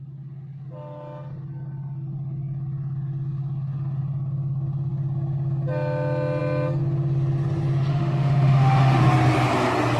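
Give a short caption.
WDP4D diesel-electric locomotive approaching, its EMD two-stroke diesel engine running with a steady low drone that grows steadily louder.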